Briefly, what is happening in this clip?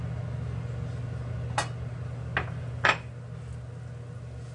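Butter and egg-soaked bread sizzling in a nonstick frying pan.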